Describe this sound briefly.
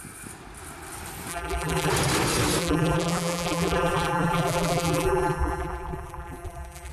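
Silver Fern diesel railcar RM 24 passing close by on the line.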